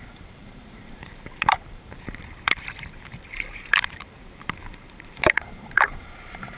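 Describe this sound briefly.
Underwater sound through a dive camera's housing: a string of sharp, separate clicks and knocks.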